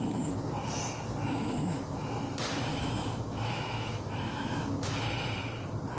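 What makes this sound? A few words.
breathing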